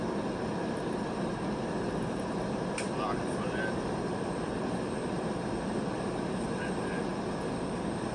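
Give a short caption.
Steady rumbling noise of a moving vehicle, with a few faint clicks.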